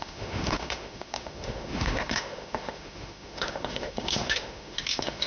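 Steel horseshoe pullers gripping and prying a worn-out steel horseshoe off a horse's hoof: scattered sharp clicks and crunches of metal on shoe and hoof.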